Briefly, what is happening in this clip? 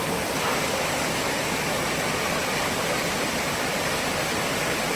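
Shallow mountain stream running over rocks and small stone ledges: a steady rushing and splashing of water.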